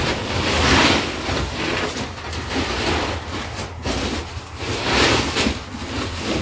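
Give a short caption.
Rustling and swishing of a large woven plastic sheet as it is handled, folded and rolled up on a concrete floor.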